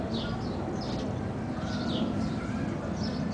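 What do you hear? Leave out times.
Small birds chirping over and over in short, irregular bursts, over a steady low background hum.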